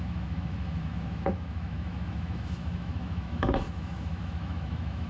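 Steady low background hum with two brief knocks of an embroidery hoop being handled on a table, a sharp one about a second in and a louder double knock near three and a half seconds in as the thread is drawn through.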